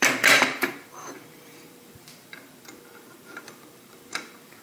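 A quick clatter of sharp metal knocks as a hot cast silver bar is knocked out of a graphite ingot mould with locking pliers, followed by a few faint scattered ticks.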